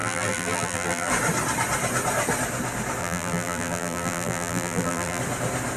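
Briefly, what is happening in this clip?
Passenger train running along the track, heard from on board: a steady rumble with a low hum and light clicks of the wheels over rail joints.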